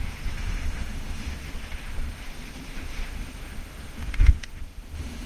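Wind buffeting the microphone of a helmet camera on a mountain bike rolling over snow, a steady low rumble. About four and a half seconds in there is a single sharp knock, the loudest moment.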